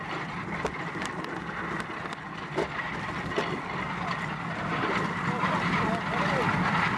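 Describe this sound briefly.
Passenger bobsleigh running down an ice track: a steady loud rumble and scrape of the runners on the ice.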